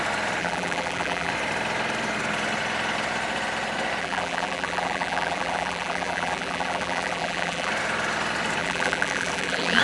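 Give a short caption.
United Power GG950DC portable generator's small two-stroke engine running steadily.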